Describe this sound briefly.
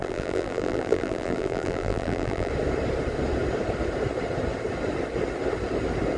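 Steady running noise of a car driving slowly.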